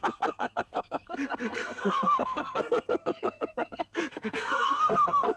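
Two men laughing, a long run of quick ha-ha sounds.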